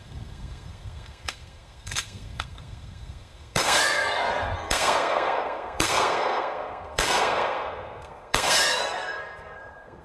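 Five shots from a Sig P220 .45 ACP pistol, a little over a second apart, each with a long fading echo. The first and last shots carry a metallic ring as the rounds strike steel targets.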